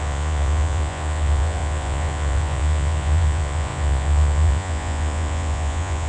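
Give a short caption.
Diesel engines of red KiHa 47 railcars.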